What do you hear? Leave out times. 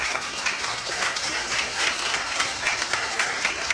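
A roomful of people applauding.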